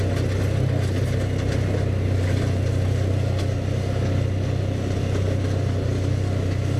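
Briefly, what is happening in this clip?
ATV engine running at a steady pace while the quad travels along a dirt road, a continuous drone with no breaks.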